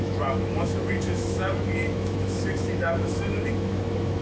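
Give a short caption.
A man talking over a steady machine hum, with a low drone and a higher steady tone underneath his voice.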